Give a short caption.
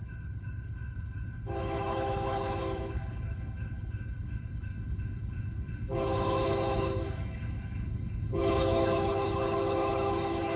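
BNSF diesel freight locomotive's multi-note air horn sounding for a grade crossing: six blasts, some short and some long, over the steady low rumble of the approaching diesel engines.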